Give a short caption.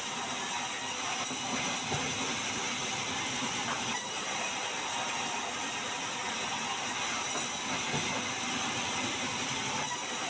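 Large sawmill band saw running and ripping long mahogany planks.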